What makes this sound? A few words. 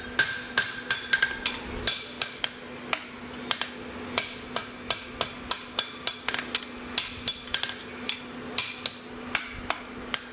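forging hammer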